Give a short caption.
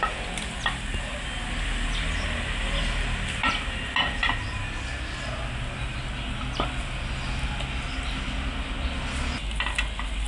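Pot of chicken broth boiling with a steady bubbling hiss, while a wooden spatula stirs and knocks against the stainless steel pot several times.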